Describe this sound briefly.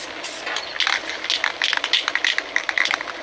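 Aerosol spray paint can hissing in many short bursts.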